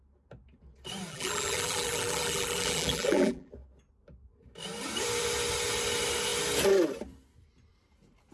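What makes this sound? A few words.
cordless drill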